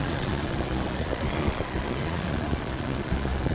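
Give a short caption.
Motorcycle riding along a road: its engine running under way, mixed with wind buffeting the microphone.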